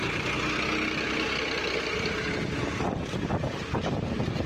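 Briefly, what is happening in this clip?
Powertrac 434 tractor's three-cylinder diesel engine running under load while pulling a disc harrow through wet soil.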